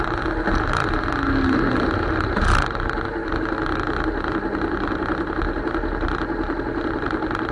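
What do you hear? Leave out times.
Motorcycle engine running at a steady road speed under a rush of wind and road noise.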